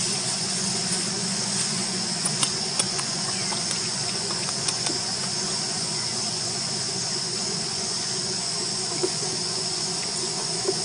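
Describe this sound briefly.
Steady, unbroken high-pitched drone of an insect chorus, with a low steady hum beneath it and a few faint clicks.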